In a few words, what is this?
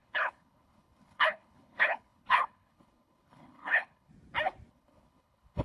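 dog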